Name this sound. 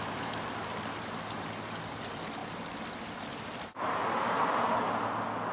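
fountain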